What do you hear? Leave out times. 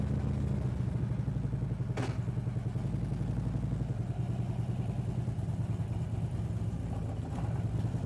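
Harley-Davidson V-twin motorcycle engine running steadily at low revs as the bike creeps forward.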